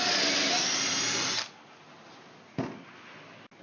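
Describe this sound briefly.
Cordless drill boring into a fir tabletop: a short burst.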